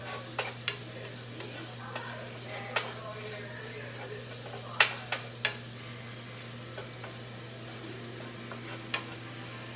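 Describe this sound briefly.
Chopped garlic sizzling in oil in a frying pan as it is fried brown, stirred with a utensil that scrapes and taps against the pan in scattered clusters of sharp clicks, over a steady low hum.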